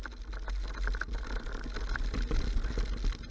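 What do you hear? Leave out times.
Mountain bike ridden fast over a bumpy forest trail and through long grass: a constant rumble and rattle from the tyres and frame, with heavy low buffeting on the microphone.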